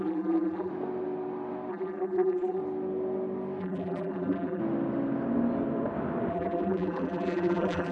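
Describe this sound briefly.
Endurance race cars passing at speed one after another, about seven fly-bys, each engine note dropping sharply in pitch as the car goes by. Other cars' engines run steadily behind.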